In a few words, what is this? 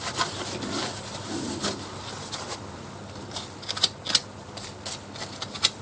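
chuck cleaning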